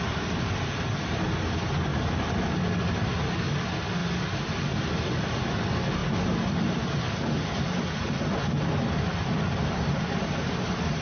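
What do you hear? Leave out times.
Horizontal wood grinder shredding pallets.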